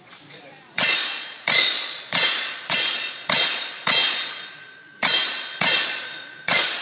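A string of nine gunshots about six-tenths of a second apart, starting about a second in, each followed by the clang of a steel target ringing on. A slightly longer pause falls after the sixth shot.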